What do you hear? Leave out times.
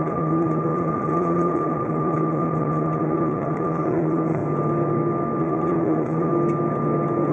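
Cabin noise of an Airbus A320 taxiing, heard from a seat over the wing: a steady engine hum with a constant high tone on top.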